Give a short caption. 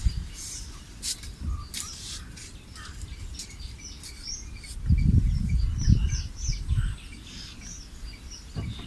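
Small birds chirping over and over in the scrub.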